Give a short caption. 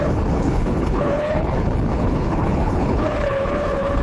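Hurricane wind blowing hard: a loud, steady rush with a wavering whistle that rises and fades several times.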